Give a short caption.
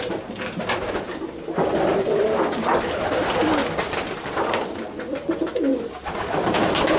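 Domestic roller pigeons cooing steadily in a small loft, a continuous low warbling murmur, with a few short sharp clicks among the coos.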